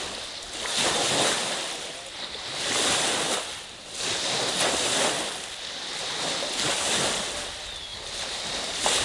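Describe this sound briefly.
Small waves from Lake Huron's Saginaw Bay washing onto a sandy beach.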